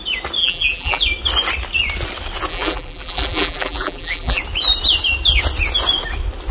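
Footsteps on a dirt and grass path, with a songbird singing two short phrases of quick twittering notes, one just after the start and one about halfway through.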